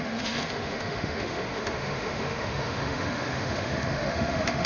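A 1997 Ford Explorer's engine running steadily at idle while the truck sits stuck in mud.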